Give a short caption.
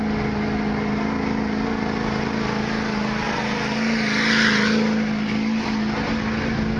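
Chevrolet Duramax diesel pickup engine under full load pulling a weighted sled.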